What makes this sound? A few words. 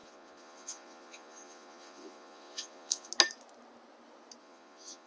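socket wrench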